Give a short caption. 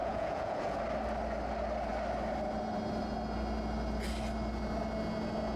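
BART train running at speed, heard from inside the car.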